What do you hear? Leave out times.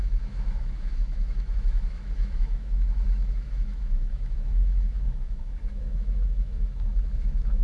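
Wind buffeting the microphone, a steady low rumble that rises and falls in gusts, over small waves lapping and splashing against shoreline rocks.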